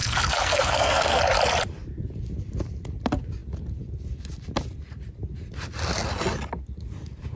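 Water poured in a steady stream into an empty cast-iron pot, stopping abruptly about one and a half seconds in. After it come a few small clicks and a short rustle as a leather sheath is undone from a cleaver.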